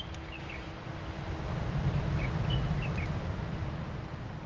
南興溪橋, 大武鄉南迴公路 - waves and bird tweets
The stream flows out of the sea, Waves, traffic sound
Zoom H2n MS+XY
Taitung County, Taiwan, 24 April